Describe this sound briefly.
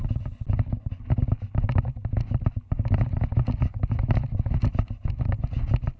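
Low rumble and dense, irregular knocks on the microphone of a body-worn GoPro Hero 4 Silver as its wearer walks a dirt trail: the camera being jostled and rubbed with each step.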